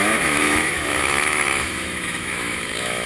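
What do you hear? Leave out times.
Honda CRF250R four-stroke single-cylinder motocross engine, heard close up while riding.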